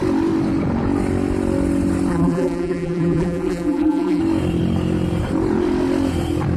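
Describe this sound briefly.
A vehicle engine running steadily, its pitch rising and falling as it changes speed.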